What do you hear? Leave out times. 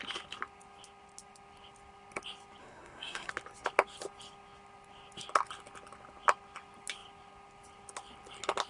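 Small precision screwdriver and fingers clicking and tapping on a smartphone's plastic mid-frame while its screws are driven back in, in scattered clusters of sharp clicks.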